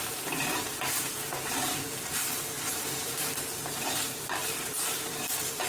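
Wooden spatula stirring okra frying in oil and spices in a clay pot (chatti), scraping the pot in irregular strokes every half second to a second, over a steady sizzle.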